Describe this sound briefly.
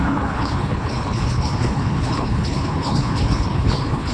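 Small birds chirping.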